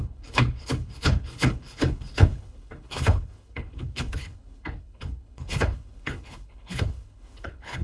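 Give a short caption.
Draw knife blade being sharpened by hand with a Lansky sharpening puck: rasping strokes of stone on steel.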